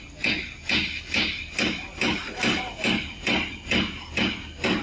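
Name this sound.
knocking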